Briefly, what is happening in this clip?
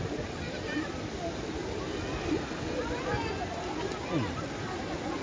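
Swimming-pool ambience: a steady rush of water with many voices chattering and calling in the background.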